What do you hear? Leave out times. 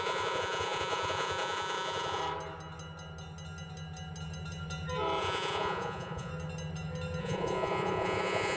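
Diesel locomotive air horn, from ex-Maine Central GP7 #573, sounding the grade-crossing signal: long, long, short, long. Under it runs the low rumble of the diesel engine, growing louder as the locomotive nears, with a crossing bell ringing.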